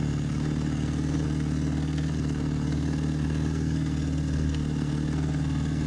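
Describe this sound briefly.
Motorcycle engine idling steadily.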